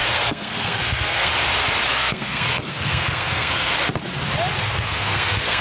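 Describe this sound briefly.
Aerial fireworks bursting.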